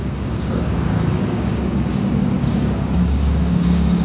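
Low, steady mechanical rumble, growing louder in the last second.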